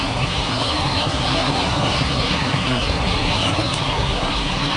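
A gas wok burner running steadily at full flame, with noodles frying in the wok over it.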